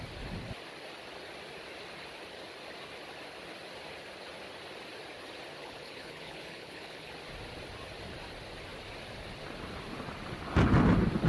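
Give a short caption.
Heavy rain falling steadily through a thunderstorm.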